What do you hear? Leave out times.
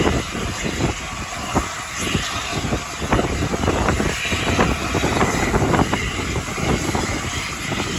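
LNER A4 Pacific steam locomotive Sir Nigel Gresley working slowly, with a heavy low rumble from its exhaust and hissing steam.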